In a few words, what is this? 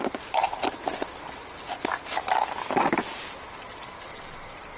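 frying pan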